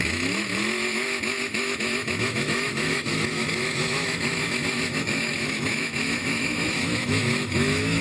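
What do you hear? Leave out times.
Engine of a lifted mud truck on giant tractor tires at full throttle in a truck pull, revving hard up and down as the tires spin.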